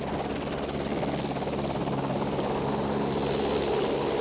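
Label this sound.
helicopter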